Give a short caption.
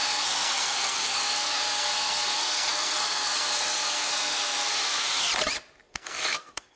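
Power drill boring through the rim of a sheet-iron frying pan: two short bursts.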